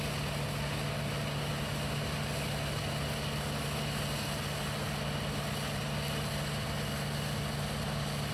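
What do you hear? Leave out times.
New Holland TC56 combine harvester running steadily while harvesting rice: a constant low engine hum under the noise of the header and threshing works.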